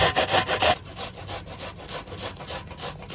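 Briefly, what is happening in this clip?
An onion being grated on a metal box grater into a steel bowl.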